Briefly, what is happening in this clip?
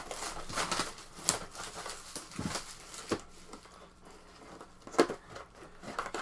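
A sealed box of football trading cards being opened by hand: packaging and cardboard tearing and crinkling, with scattered clicks and rustles.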